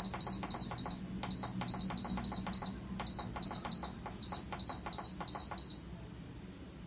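Instant Pot control panel beeping at each button press as the pressure-cook time is set: a quick run of short, high, identical beeps, about four a second in small groups. The beeps stop about six seconds in.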